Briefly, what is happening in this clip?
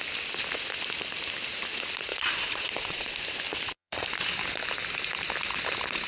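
Wood campfire burning: a steady hiss with irregular sharp pops and crackles.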